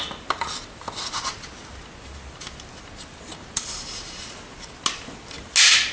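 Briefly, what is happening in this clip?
Plastic fuel-tank cap of a Husqvarna 555 chainsaw being turned and screwed onto the tank, a few short scrapes and clicks with quiet gaps between. The cap turns stiffly.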